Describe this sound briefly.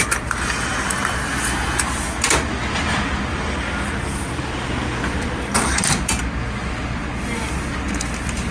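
Clicks and clunks from a coin-operated compartment vending machine as money goes in and a small glass door unlatches, plus handling of a small cardboard candy box, over a steady low rumble.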